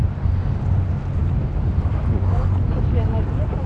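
Wind blowing on the microphone aboard a boat on choppy open sea: a steady low rumble with the wash of the sea. Faint voices come through in the middle.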